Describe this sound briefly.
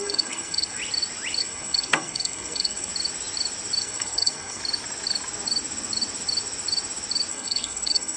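Crickets and other field insects.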